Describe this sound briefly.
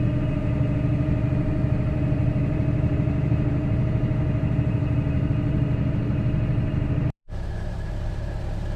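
John Deere tractor's diesel engine running steadily, heard from inside the cab while the auger cart unloads corn.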